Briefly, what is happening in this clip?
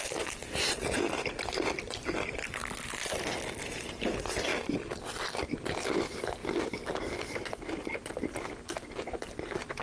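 A person biting into a panko-breaded fried chicken shell and chewing it.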